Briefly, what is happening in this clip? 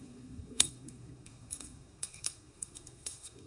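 Steel tweezers clicking and scraping against a lock cylinder as pins and springs are picked out of its chambers.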